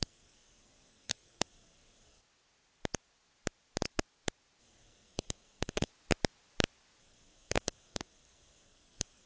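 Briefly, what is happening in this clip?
Steady faint hiss broken by irregular sharp clicks and pops, some coming in quick pairs or clusters: the crackle and surface noise of an old recording, with no other sound.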